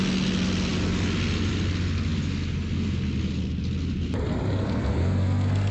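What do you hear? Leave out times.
Leopard 2 tank's V12 diesel engine running and revving as the tank drives, the note rising and falling over several shots that change abruptly.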